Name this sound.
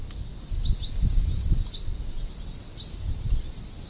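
goldfinch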